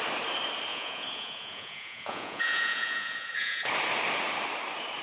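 Badminton rally: sharp racket-on-shuttlecock hits echoing in a large hall. A jump smash lands right at the start, followed by hits about two, two and a half and three and a half seconds in.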